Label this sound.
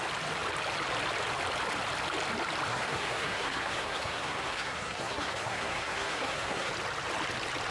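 rapids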